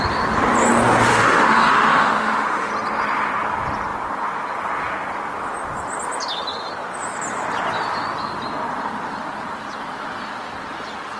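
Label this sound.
vehicle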